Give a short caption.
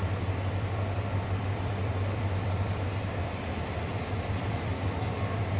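Bangladesh Railway diesel locomotive running with a steady low engine drone as it pulls its train out.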